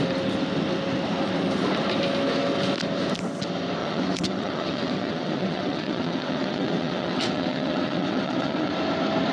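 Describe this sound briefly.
Keisei Main Line electric train running, heard from inside the front car.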